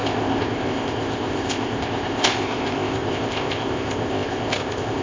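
Basting brush dabbing olive oil onto a hot roast chicken, with scattered light clicks of the brush against the mug and the stainless roasting pan, one sharper click about two seconds in. Under it runs a steady appliance hum.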